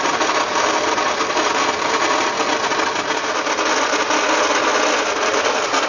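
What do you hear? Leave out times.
Small battery-powered electric motor and plastic gear drive of a vintage Marx Big Alarm toy fire truck running steadily, raising the firefighter boom and basket.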